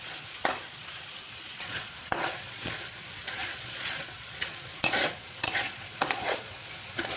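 Blue crab pieces and sliced onion sizzling in a hot wok as they are stir-fried. The spatula scrapes and clacks sharply against the pan at irregular moments, more often in the second half.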